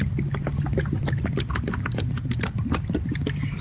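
Irregular crackling and clicking, many small snaps a second, as dry leaf litter is stirred or stepped on, over a low steady hum.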